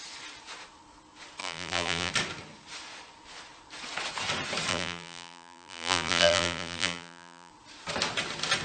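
Toilet paper rustling and running off its roll as a kitten pulls it down, in four bursts about two seconds apart, each lasting about a second.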